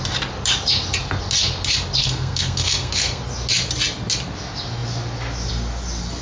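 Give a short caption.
Metal spoon scraping and clinking against a stone mortar while chili paste is mixed and lightly pounded with a stone pestle.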